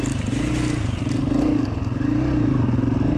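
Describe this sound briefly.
Dirt bike engine running close up, revving up and down in pitch as the bike is ridden along a rough trail.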